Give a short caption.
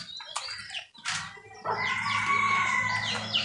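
Chickens clucking and calling, faint.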